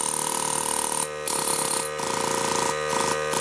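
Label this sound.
air compressor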